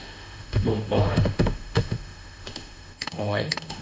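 Computer keyboard keys being typed, a few sharp key clicks in quick succession near the end, as an offset value is entered in AutoCAD.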